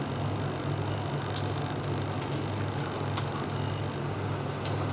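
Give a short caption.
Steady, unbroken high-pitched chorus of night insects, with a low steady hum underneath.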